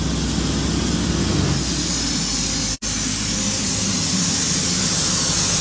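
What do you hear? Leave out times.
Steady city background noise: a low engine-like rumble.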